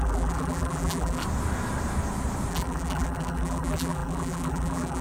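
Steady low rumble of the truck's Paccar 460 bhp Euro 6 diesel idling, heard from inside the cab, with a few light clicks scattered through it.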